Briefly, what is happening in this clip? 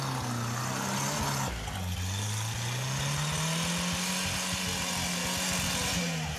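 Tractor engine revving hard under load as the tractor struggles in mud.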